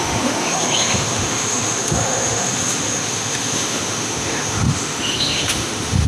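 Insects droning steadily at a high pitch, with a few short high chirps. Near the end, a louder burst of low rustling thumps.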